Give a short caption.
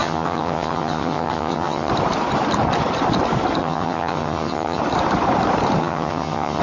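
Steady rush of wind and road noise while riding a first-generation Yamaha NMAX scooter, with a fine irregular crackle of wind buffeting the microphone.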